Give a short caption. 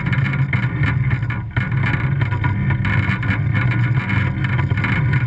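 A Whitby 42's inboard diesel engine running steadily under wind buffeting on the microphone.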